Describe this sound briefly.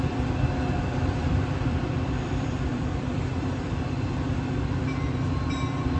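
Metra commuter train of bilevel gallery cars rolling past on the rails: a steady rumble of wheels with a low, steady hum.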